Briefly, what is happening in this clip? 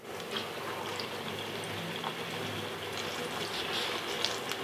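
Pakoras deep-frying in hot ghee.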